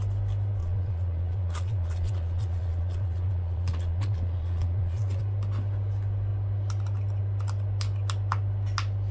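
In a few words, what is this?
hum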